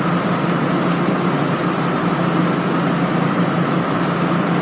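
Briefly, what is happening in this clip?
Steady hum and hiss of a room air conditioner running, with a faint held tone over it and a few soft clicks from handling.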